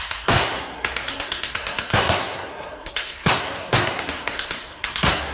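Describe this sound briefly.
Blank-firing weapons in a mock battle: bursts of rapid automatic machine-gun fire mixed with single rifle shots, going on almost without pause.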